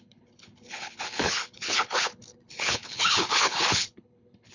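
Clear plastic wrap crinkling and rustling as it is peeled off an external hard drive, in several loud surges over about three seconds, stopping about four seconds in.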